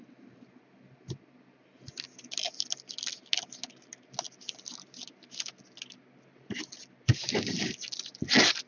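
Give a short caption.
Trading card pack wrapper crinkling in the hands with a string of short crackles.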